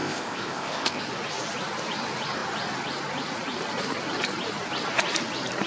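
Outdoor woodland ambience: a steady background hiss with scattered faint clicks and rustles, a few sharper ones in the last couple of seconds.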